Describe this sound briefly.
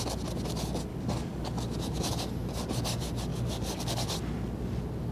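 A paintbrush scrubbing oil paint onto a stretched canvas in quick back-and-forth strokes. The strokes come in two runs.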